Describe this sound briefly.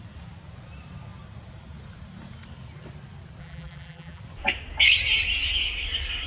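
Baby macaque screeching in short, high-pitched, arching cries.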